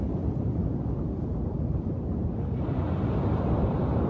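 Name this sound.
ocean waves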